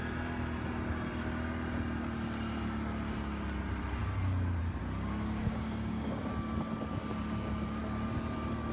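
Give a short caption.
Can-Am Outlander ATV engine running while the machine is ridden.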